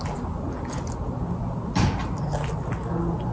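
A single sharp knock about one and a half seconds in, with a few fainter clicks before and after, over quiet room tone.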